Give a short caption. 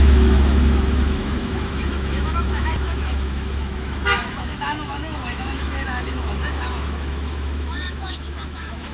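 Street traffic noise.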